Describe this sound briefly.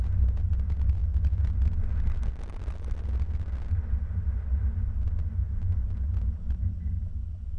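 Car driving on a snow-covered road, a steady low rumble of road and tyre noise.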